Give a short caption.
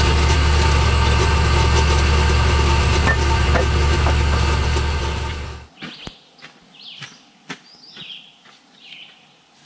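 Wood-Mizer band sawmill.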